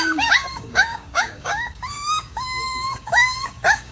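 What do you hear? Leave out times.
Young puppies crying.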